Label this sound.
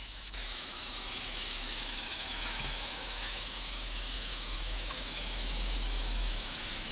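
pressure washer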